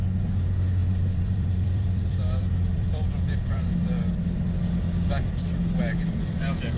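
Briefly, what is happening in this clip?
Cabin sound of a 700 hp Volvo 745 wagon with a big Holset HX40 turbo, its engine droning steadily on the road.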